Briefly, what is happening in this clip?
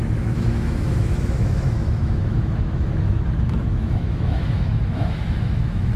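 Motorcycle engines running among a crowd of parked bikes over a steady low rumble.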